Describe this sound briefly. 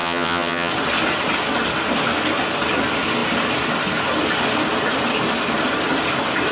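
Water running steadily from the bathtub tap into the tub: a constant, even gushing.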